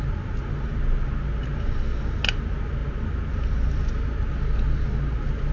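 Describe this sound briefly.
Scattered small clicks and taps of plastic and metal as an electric bed's wired hand remote is taken apart by hand, its circuit board lifted out of the plastic case.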